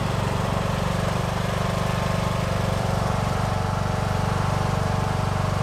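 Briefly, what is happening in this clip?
Ride-on lawn tractor engine running steadily, just after a key start. Its tone changes abruptly a few times.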